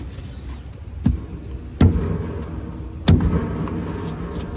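A machete chopping into a charred roasted pig's head: a light chop about a second in, then two heavy chops a little over a second apart.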